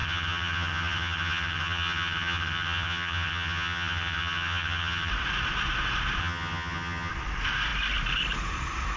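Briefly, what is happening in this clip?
Steady rush of airflow over the camera during a paraglider flight.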